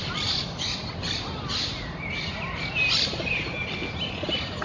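Birds chirping: a quick series of short high chirps, a few a second, then several thin whistled notes midway.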